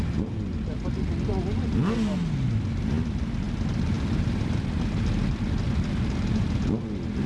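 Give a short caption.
Motorcycles riding in a group through traffic: engines revving up and dropping back in pitch several times, over a steady engine and wind rumble at a helmet-mounted camera.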